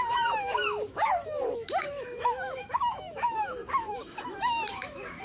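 Eight-week-old puppies whining and yipping without a break, several high-pitched voices overlapping, with a few sharp clicks in between.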